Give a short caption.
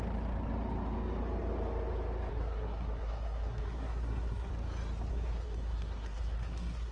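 1944 Fordson Model N's 4.4-litre four-cylinder engine running steadily under load, pulling a two-furrow trailed plough.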